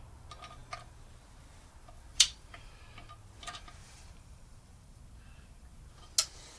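Socket ratchet clicking in short runs, with a few single sharp metal clicks, as the clutch pressure plate bolts are turned down in stages to draw the pressure plate onto the clutch disc and flywheel.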